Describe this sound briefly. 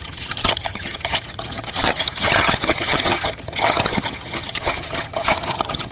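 Foil trading-card pack wrapper, a 2020 Panini Prizm football pack, being torn open and crinkled by hand.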